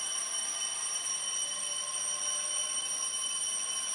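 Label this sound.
tone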